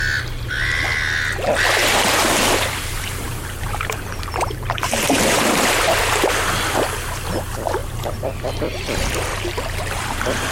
Seahouses, UK - feeding eider ducks ... with bread ...
Seahouses harbour ... feeding eider ducks with bread ... bit surreal that ... male and female calls ... pattering of their webbed feet ... calls from herring gulls ... black-headed gulls ... house sparrow ... much background noise ... lavalier mics clipped to baseball cap ...